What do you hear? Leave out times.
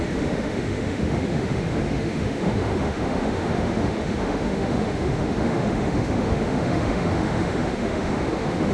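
Rough sea surf breaking on the beach, a steady rushing noise, with wind on the microphone.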